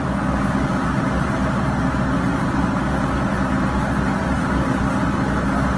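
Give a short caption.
Komatsu crawler excavator's diesel engine running steadily under load as it digs, a low, even engine sound with no distinct clanks.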